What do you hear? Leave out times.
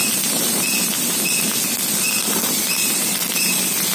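Small wood campfire crackling with scattered sharp pops, over a steady high insect drone.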